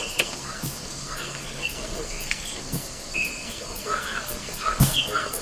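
Birds calling: many short, repeated calls, with a few sharp clicks among them.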